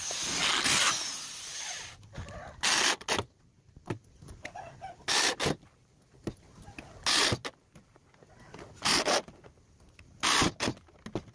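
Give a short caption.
Power drill running in bursts while drilling into and driving screws into palm-wood boards.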